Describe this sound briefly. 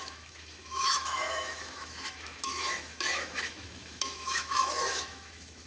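Metal spatula stirring and scraping a thick beef and potato curry around a wide metal karai, in runs of scraping strokes, with the food frying underneath.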